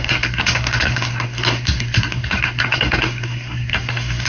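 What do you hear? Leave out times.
Long fingernails tapping and scratching quickly on hard surfaces: a black plastic box and caddy, the creamer cups in it, and a foil coffee packet. The result is a dense patter of clicks with a few short pauses, over a steady low hum.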